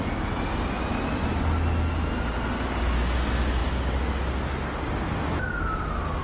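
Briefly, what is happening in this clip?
Police car sirens in city traffic.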